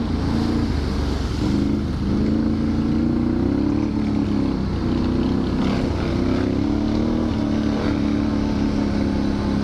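ATV engine running hard on a trail ride. Its pitch climbs and drops again and again as the throttle is worked.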